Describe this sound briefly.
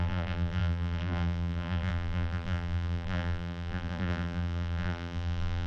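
Heavy construction machinery, a tipping dump truck and a tracked excavator, rumbling steadily under an irregular clatter of rocks knocking and tumbling.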